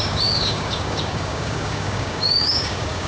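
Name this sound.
flycatcher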